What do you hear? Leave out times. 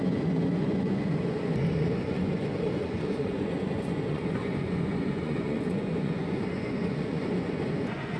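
Steady noise of a car on the move, heard from inside the cabin: engine and tyre noise on the road.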